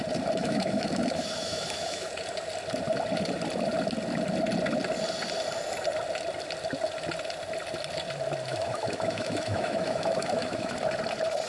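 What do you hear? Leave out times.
Underwater water noise recorded by a camera below the surface.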